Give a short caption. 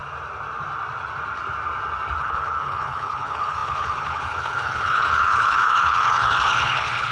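Heljan OO-gauge Class 35 Hymek model locomotive running with its DCC sound decoder playing a diesel engine sound through its small speaker, over the running noise of the train on the track.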